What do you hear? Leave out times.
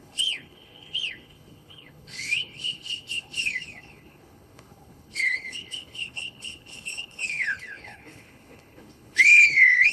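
A dog head-tilt sound clip played from a tablet speaker: high-pitched whistles, chirps and warbling trills. It starts sparse.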